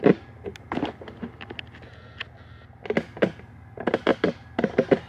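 Irregular light taps and knocks of things being handled, in short clusters: a few near the start, then a quicker run about three to five seconds in.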